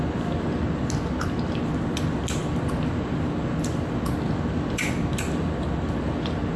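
Eating sounds: a fork clicking against a plate and soft chewing, a few separate sharp clicks with the loudest about four and a half seconds in, over a steady low background hum.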